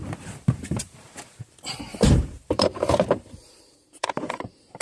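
Car door of a 2014 Audi RS5 shutting with a heavy thunk about two seconds in, among knocks, clicks and rustling from someone getting into the driver's seat.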